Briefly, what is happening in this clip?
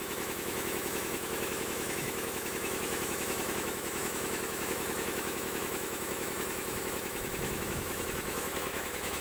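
Gas cutting torch burning steadily as it cuts through thick steel plate: a continuous hiss with a steady hum underneath.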